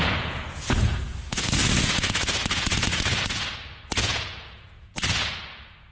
Fireworks in Silo
I let off fireworks inside a silo. Unfortunately the best audio I got was from the gopro inside. In the beginning you hear the door slam, then the hissing of the fire shower which lights all the other fireworks - then things go crazy.